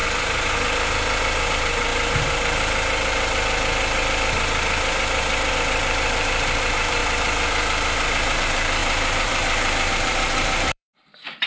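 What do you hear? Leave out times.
Ford Transit van's engine running at low revs as the van reverses slowly into the garage, steady and growing a little louder as it comes closer.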